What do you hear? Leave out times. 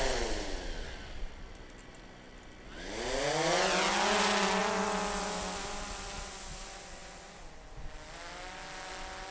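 DJI Phantom quadcopter's motors and propellers whining as it lifts off and hovers.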